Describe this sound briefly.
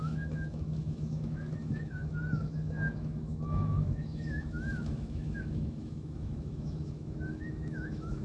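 Small birds chirping in short, wavy, high notes that come in scattered clusters, over a steady low hum.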